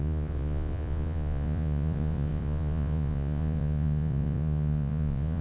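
Cessna 310's twin piston engines and propellers droning steadily inside the cockpit at approach power on short final, with flaps down and the aircraft crabbing into a crosswind.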